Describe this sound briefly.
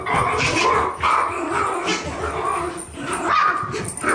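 Small pet dogs barking and yipping in three spells of quick, sharp barks, with short quiet gaps between them.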